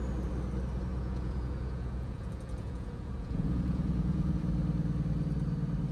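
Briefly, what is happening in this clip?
1998 Peterbilt 379's diesel engine running steadily as the truck drives, heard in the cab.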